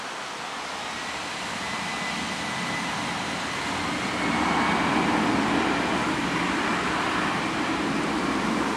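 Airbus A320 jet engines at takeoff power as the airliner rolls down a wet runway: a broad rushing noise with a faint whine rising in pitch, swelling about four seconds in as it passes.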